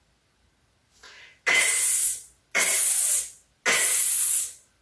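A woman voicing the sound of the letter X, a hissed "ks", three times, each a short hiss of under a second, about a second apart.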